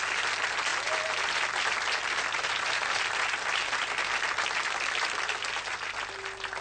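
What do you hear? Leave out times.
A studio audience applauding steadily.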